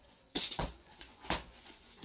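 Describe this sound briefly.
Cardboard box being opened by hand: tape and flaps peeled back and the packing handled, with faint rustling, crinkling and tearing.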